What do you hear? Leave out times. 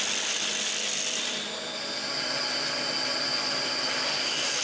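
Signature folder-gluer running steadily.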